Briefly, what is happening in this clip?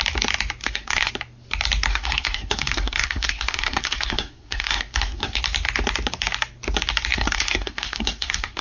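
Mechanical keyboard with Akko Starfish linear switches being typed on fast and steadily.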